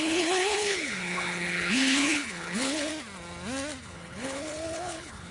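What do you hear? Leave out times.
Radio-controlled model car's motor revving up and down over and over.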